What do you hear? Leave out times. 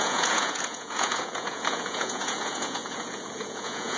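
Wood pellets pouring from a bag into a pellet stove's hopper.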